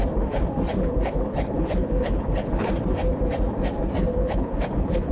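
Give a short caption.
An engine running steadily with a fast, even beat.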